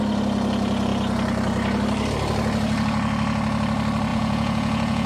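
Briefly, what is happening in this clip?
Kubota BX23S tractor's three-cylinder diesel engine running at high throttle while the loader hydraulics lift against a load.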